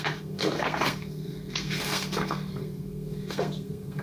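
Pages of a paper instruction booklet being turned and handled: a series of short rustles, most in the first couple of seconds, over a steady low hum.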